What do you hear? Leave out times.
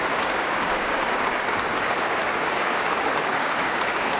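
A concert audience applauding steadily and without a break.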